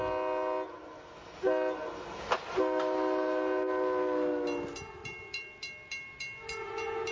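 Locomotive multi-chime air horn sounding in three blasts, the last long one dipping slightly in pitch as the train passes. Then a railroad crossing bell rings at about three strokes a second, and another train horn comes in near the end.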